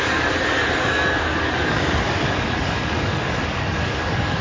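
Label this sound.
passenger train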